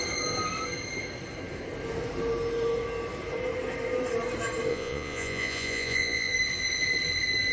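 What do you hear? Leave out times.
Freight train wagons rolling past at close range: a steady, heavy rumble of wheels on rail.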